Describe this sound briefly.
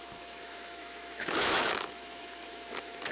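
Bagless upright vacuum cleaner running with a steady whine.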